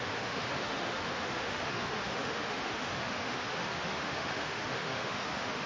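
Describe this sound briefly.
Steady rainfall, an even hiss of rain.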